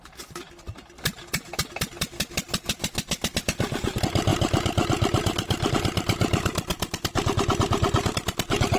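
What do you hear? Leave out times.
Old Petter single-cylinder diesel engine being cold-started with a flame held at its air intake.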